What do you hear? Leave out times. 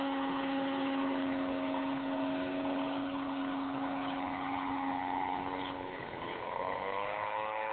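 DLE 30 single-cylinder two-stroke gasoline engine on a Velox 3D radio-controlled aerobatic plane, running in flight.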